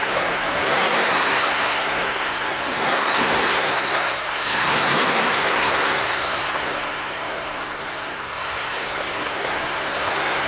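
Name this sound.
ocean waves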